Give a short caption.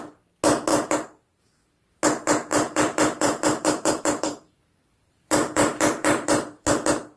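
Small hammer tapping a steel engraving chisel into a metal tray, hand chasing and engraving.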